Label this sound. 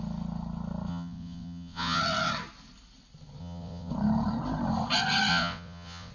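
elephants and leopard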